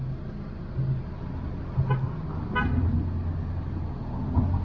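Low steady hum of an idling car engine, with a few light clicks and crinkles as the decal's plastic transfer film is rubbed down and peeled off the rear glass.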